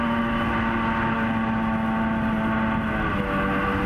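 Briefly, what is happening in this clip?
Mini jet boat's engine running hard at speed, a steady loud drone.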